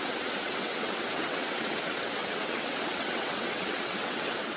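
Steady, even outdoor background hiss with no distinct strokes, knocks or voices.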